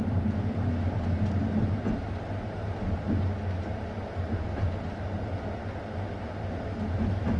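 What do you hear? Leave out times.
Passenger train coach rolling along the track: a steady low rumble of wheels on rail, with a few faint clicks.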